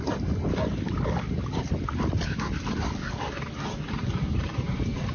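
Retriever dogs making short sounds over a steady low rumble.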